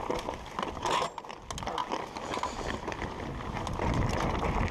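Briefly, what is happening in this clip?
Trek Slash 8 full-suspension mountain bike ridden over rocky singletrack: tyres rolling over rock and loose stones, with constant clicks and rattles from the bike over the bumps.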